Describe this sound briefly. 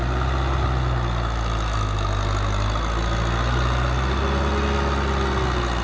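Kubota M6040SU tractor's diesel engine running steadily under load while it pulls a rotary tiller through wet paddy soil.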